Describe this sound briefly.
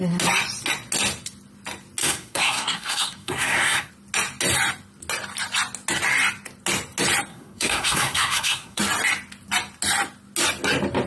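Metal spoon scraping and clinking against a nonstick frying pan while stirring a soft egg and mushroom mixture, in quick, irregular strokes.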